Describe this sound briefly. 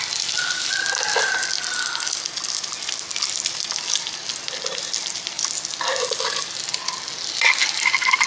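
Wooden pestle stirring and grinding a wet sauce in a wooden mortar, a soft wet scraping.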